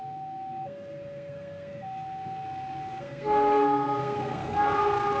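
Level-crossing warning alarm alternating between two tones, each held about a second. About three and a half seconds in, a diesel locomotive's multi-note horn sounds loudly twice as the train reaches the crossing.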